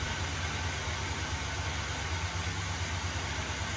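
Pickup truck engine idling steadily with the hood up, run so the newly installed TH350 automatic transmission's fluid can be checked on the dipstick. A single sharp knock comes right at the start.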